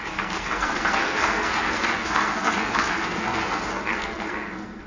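Audience applauding, building quickly and then dying away about four and a half seconds in.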